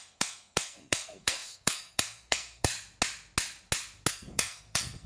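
Hammer striking the steel body of an alternator overrunning clutch pulley in quick, steady blows, about three a second, each with a short metallic ring, to push the inner clutch assembly out.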